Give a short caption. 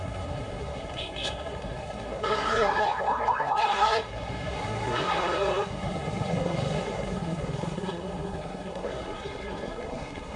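Motorcycle engine running steadily, with a horn sounding over it.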